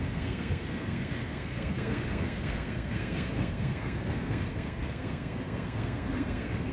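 A CSX freight train of insulated boxcars rolling steadily past at a grade crossing: a continuous, even rumble of steel wheels on the rails.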